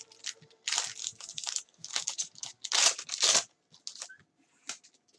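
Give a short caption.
Foil wrapper of a Rookies & Stars card pack being torn open and crinkled.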